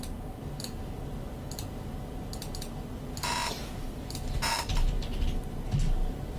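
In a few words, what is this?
computer mouse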